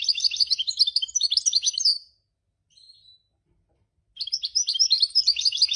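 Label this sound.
goldfinch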